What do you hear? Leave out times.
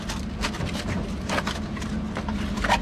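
Bottles knocking and clinking as they are set onto fridge shelves one after another, in an irregular run of sharp clicks over a steady low hum.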